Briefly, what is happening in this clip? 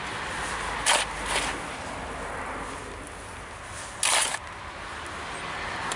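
Garden spade scooping loose soil and dropping it into a planting trench around the root balls.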